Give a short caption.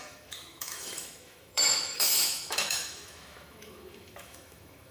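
Porcelain soup bowl and chopsticks clinking against dishes on a table: one sharp knock.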